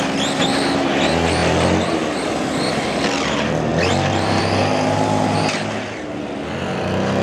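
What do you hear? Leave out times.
1/5-scale radio-controlled buggy driving on asphalt, its motor revving up and down repeatedly, with voices over it.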